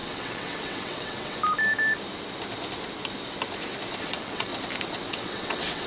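Mobile phone keypad beeps: three short beeps about two seconds in, a lower one followed by two higher ones, as keys are pressed on a Japanese au feature phone. Faint clicks of further key presses follow.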